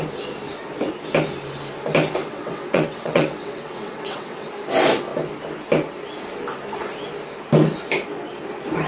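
Two people eating rice and curry with their hands from steel plates: irregular mouth smacking, chewing and the squish of fingers mixing rice, with a sharp knock on a plate about seven and a half seconds in.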